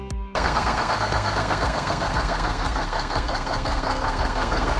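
Detroit Diesel 6-71 turbocharged marine diesel engine running steadily after cutting in about half a second in, a dense rattling clatter with a steady high whine over it. This is the port engine's first run after sitting unused for over ten years.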